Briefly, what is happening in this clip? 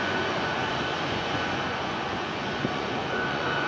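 Jet airliner engines on landing approach passing low overhead with the landing gear down.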